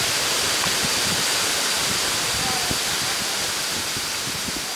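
Steady rush of falling water from a waterfall, slowly fading out toward the end.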